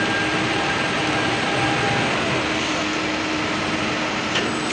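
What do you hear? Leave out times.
Breton Huracan stone and ceramic saw running with a steady machine hum.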